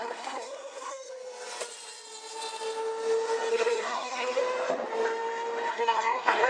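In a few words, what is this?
race car engine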